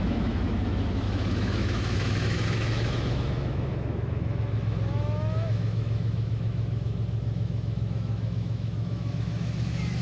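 Diesel locomotive engine running with a steady low hum as a train of old blue passenger coaches rolls slowly past, with a burst of hiss about one and a half seconds in.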